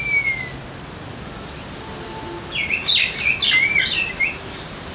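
Parakeet calling: a short whistled note just after the start, then a burst of rapid, squeaky chirps from about two and a half to four seconds in.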